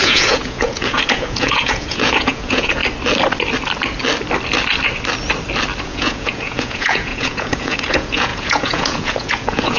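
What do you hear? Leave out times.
Close-miked chewing of steamed sea snail (whelk) meat: a steady run of small wet clicks and smacks from the mouth, with a few louder, longer mouth sounds spaced through it.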